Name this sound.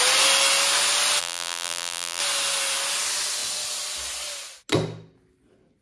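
power tool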